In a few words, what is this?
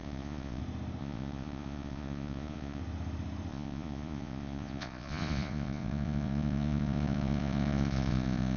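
riding mower engine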